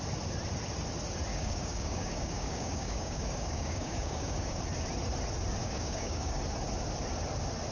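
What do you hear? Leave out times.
Outdoor garden ambience: wind on the microphone and a low steady city rumble, under a steady high hiss, with a few faint short chirps now and then.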